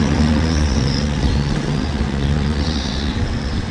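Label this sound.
engine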